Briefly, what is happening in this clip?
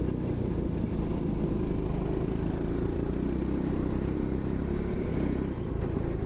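A go-kart's small engine running under load, heard from on board the kart. Its pitch rises and falls again and again as the throttle is opened and lifted through the turns.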